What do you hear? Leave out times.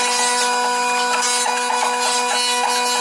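Hand sawing into a pine board with a narrow saw blade, rough back-and-forth strokes over a steady hum.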